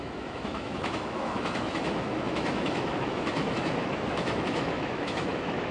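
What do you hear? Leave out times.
JR Shikoku 2700 series limited express diesel train running past on an elevated track, with rail joints clicking under the wheels.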